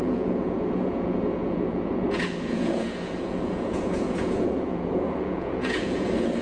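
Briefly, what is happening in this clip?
Off-road vehicle engine running and revving as it moves through a tunnel, loud and echoing.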